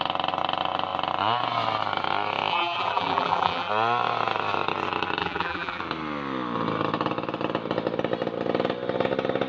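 An engine running, revved up and down three times in quick succession, then its pitch falls away about halfway through and it settles into a steady run.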